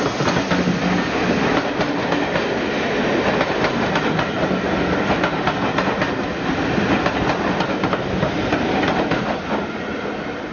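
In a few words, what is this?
train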